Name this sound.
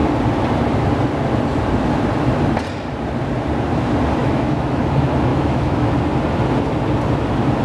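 machine hum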